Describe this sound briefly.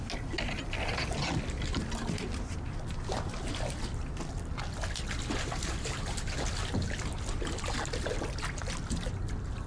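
Water splashing and trickling close by as a hooked crappie is worked to the kayak, with scattered small clicks and knocks over a steady low rumble.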